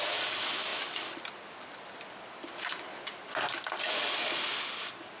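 Baking paper lining a cake tin rustling as the tin is handled, in two stretches, with a few sharp clicks in between.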